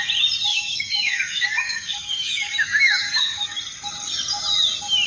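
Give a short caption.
A chorus of many birds chirping and calling over one another.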